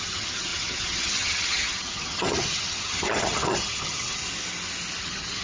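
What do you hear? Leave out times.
Cod fillets sizzling steadily in butter, garlic and lemon juice in a frying pan.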